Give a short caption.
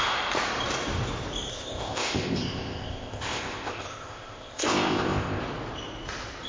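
Badminton rally.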